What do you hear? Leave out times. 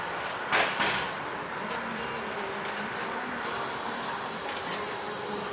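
Road traffic.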